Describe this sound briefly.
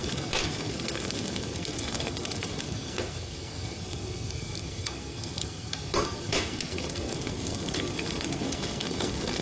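Crackling wood fire: a steady low rush with irregular sharp pops and snaps, a few at a time.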